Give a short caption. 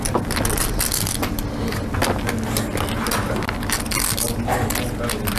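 Poker chips clicking as a player handles them at the table, in scattered short clicks over a faint steady hum.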